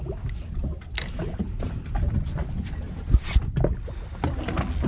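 Steady low rumble of a fishing boat at sea, with scattered clicks and knocks and a few short hissing bursts. A sharper knock comes a little past halfway.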